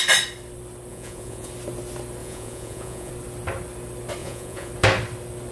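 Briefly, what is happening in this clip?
Kitchen clatter of dishes and utensils knocked together a handful of times.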